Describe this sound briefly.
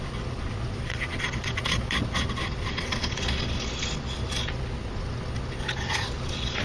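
A kitchen knife cutting into a mackerel on a wooden cutting board as the fish is filleted into three pieces: bursts of scratching strokes from the blade through flesh and bone.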